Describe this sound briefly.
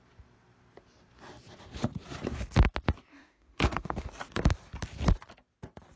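Handling noise from a phone being picked up and carried in the hand: irregular knocks and rubs against the microphone.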